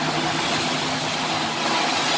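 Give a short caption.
Shielded metal arc (stick) welding arc crackling and hissing steadily as an electrode burns, over a steady low machine hum.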